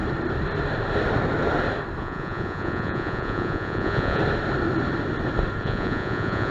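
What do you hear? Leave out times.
Triumph Street Triple RS 765 three-cylinder motorcycle ridden at a steady cruise of around 50 mph, engine running under wind rush over the camera.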